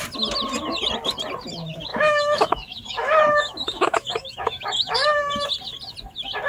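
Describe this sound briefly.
Chicks peeping in a busy chatter of high, falling chirps.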